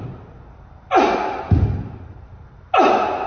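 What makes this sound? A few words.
jump landing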